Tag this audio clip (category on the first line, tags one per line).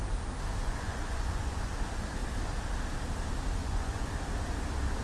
Soundscapes > Nature
field-recording
alice-holt-forest
meadow
soundscape
nature
natural-soundscape
phenological-recording
raspberry-pi